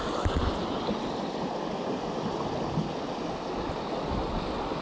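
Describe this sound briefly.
Shallow stream running over a small cascade: a steady rush of water.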